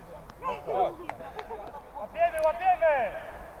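Players' voices on the pitch: short shouts about a second in and a longer raised call from about two and a half seconds in, fainter than the commentary.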